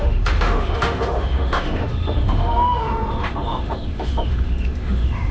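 Chickens clucking in a string of short, falling calls while a gamefowl rooster is caught in a wire pen, with scattered sharp knocks and scuffles in between.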